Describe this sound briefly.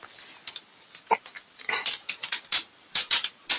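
Computer keyboard keystrokes typing a password.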